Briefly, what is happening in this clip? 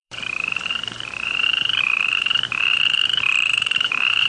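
A frog calling.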